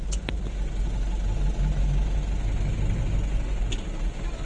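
Vehicle engine running at idle, heard from inside the vehicle as a steady low rumble, with a few light clicks.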